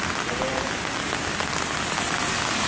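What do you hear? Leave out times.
Steady rain falling, a dense patter of drops on hard surfaces.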